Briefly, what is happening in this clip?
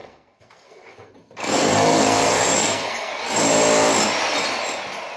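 Electric rotary hammer with a chisel bit chipping ceramic wall tiles and plaster off a brick wall. A few faint knocks come first.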